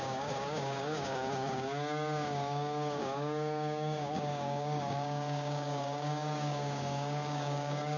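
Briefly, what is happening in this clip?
Echo 2620T two-stroke string trimmer running at high throttle while cutting grass, its engine pitch wavering as the load changes.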